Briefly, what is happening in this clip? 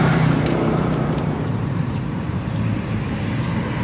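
Motor vehicle engine running with outdoor road-traffic noise: a steady low engine hum under a broad haze of road noise.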